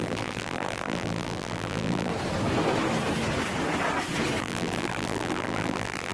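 High-pressure washer jet spraying water onto a diamond-plate metal toolbox on a dump truck, a steady spray noise.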